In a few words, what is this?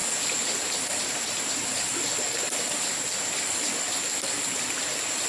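knife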